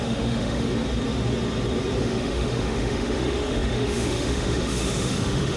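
Steady low drone of running industrial machinery, with a rustling hiss coming and going in the last two seconds.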